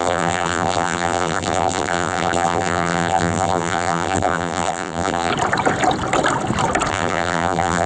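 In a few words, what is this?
water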